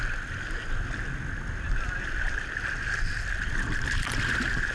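Shallow surf sloshing and lapping close to the microphone, a low uneven rumble under a steady thin high hum, with one sharp knock about four seconds in.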